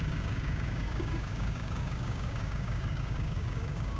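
Motorcycle and scooter engines idling close by, a steady low rumble, while traffic waits at the closed level crossing.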